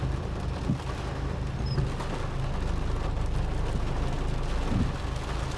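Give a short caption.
Heavy rain drumming on the car's roof and windscreen, heard from inside the cabin, over the steady hum of the car's idling engine.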